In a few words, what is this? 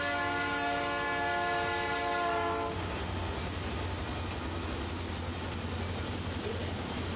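freight train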